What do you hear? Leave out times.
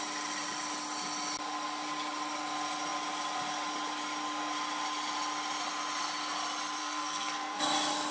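Bandsaw running with a steady hum, its blade cutting through thick wooden boards along curved lines.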